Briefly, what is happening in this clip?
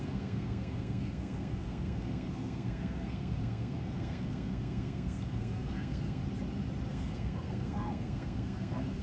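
Cabin noise of a Boeing 737-700 with CFM56-7B engines on descent, heard from a window seat over the wing: steady engine and airflow noise with a hum.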